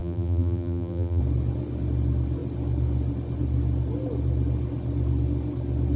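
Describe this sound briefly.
Steady low hum with a slow, even throb, joined by a couple of faint steady higher tones; nothing else stands out.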